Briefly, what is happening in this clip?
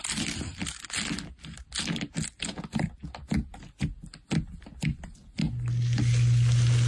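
Fingers squeezing and poking slime: dense runs of small crackling pops and clicks as the slime is pressed and stretched.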